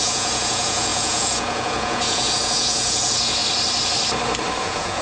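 Belt sander running steadily while a thin metal rod is pressed to its abrasive belt, giving a loud grinding hiss twice, each about two seconds long, with a short break between.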